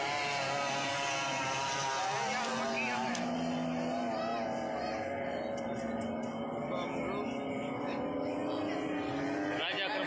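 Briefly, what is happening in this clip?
Several 30 hp three-cylinder racing outboard engines running flat out, their pitch wavering as the boats race along the river.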